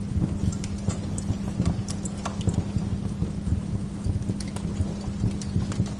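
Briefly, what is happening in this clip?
Fire crackling in a fireplace: faint, irregular pops and snaps over a steady low hum.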